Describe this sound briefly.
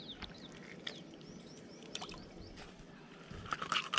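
Irregular crunching and scraping clicks of freshly caught tilapia being cleaned by hand, with the gills being torn out.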